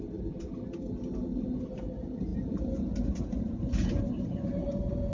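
Jet airliner cabin noise: a steady low rumble with a faint engine hum that rises slightly in pitch, growing gradually louder, with a few light rattles.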